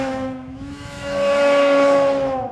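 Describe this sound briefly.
Arctic Cat snowmobile engine revving hard.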